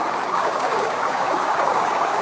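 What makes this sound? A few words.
stream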